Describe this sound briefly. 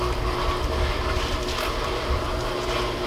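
Large sectional overhead door rolling up under an electric opener: a steady motor hum over a low rumble, with a few faint ticks.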